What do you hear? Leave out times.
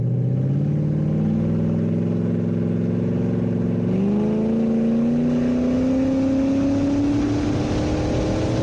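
Camaro Z28's LS1 V8 pulling the car up to speed.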